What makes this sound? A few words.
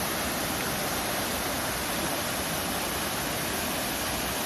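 stream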